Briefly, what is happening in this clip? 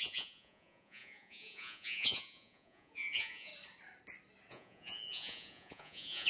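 A young lovebird chattering: short bursts of high, squeaky chirps come one after another.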